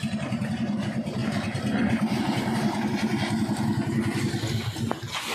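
Small fishing boat's engine running with a fast, even putter, which stops about four and a half seconds in.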